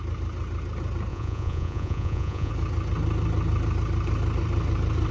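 JCB backhoe loader's diesel engine running under load, growing steadily louder as it pushes with its front bucket against the back of a loaded tipper truck stuck in mud.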